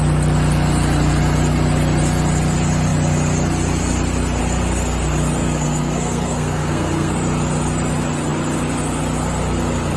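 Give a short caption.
Ride-on floor grinder running steadily as its heads grind a wet concrete floor: a continuous motor hum under a rough grinding noise.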